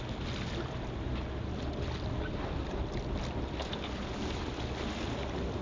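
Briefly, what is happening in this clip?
Wind buffeting the microphone over the rush of choppy water along a small sailboat's hull as it moves, with scattered brief splashes.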